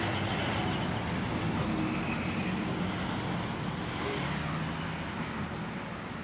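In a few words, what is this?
traffic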